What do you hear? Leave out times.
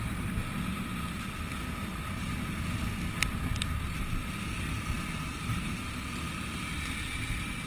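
Motorcycle riding at speed on a wet road: wind rushing over the camera microphone, with the engine and tyres running underneath.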